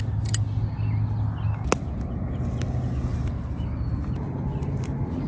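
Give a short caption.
Outdoor ambience: a steady low rumble of wind on the microphone, with scattered sharp clicks and taps.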